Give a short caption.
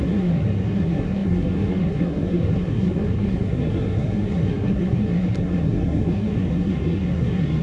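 Jet airliner cabin noise during the climb after takeoff: the engines and rushing air make a loud, steady noise with a constant low hum underneath.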